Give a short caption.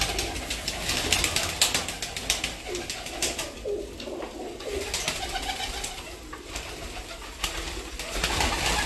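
A flock of domestic pigeons cooing, with wing flaps now and then and a few louder whooshing rushes.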